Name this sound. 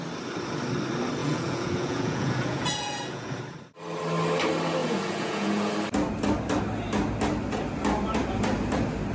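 hammer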